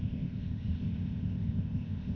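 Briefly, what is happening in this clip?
A steady, loud low rumble throughout, with faint high calls of seagulls scattered over it.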